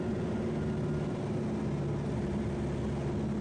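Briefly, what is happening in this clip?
Single-engine propeller plane's piston engine and propeller droning steadily, heard from inside the cockpit, with the pitch shifting slightly a few times.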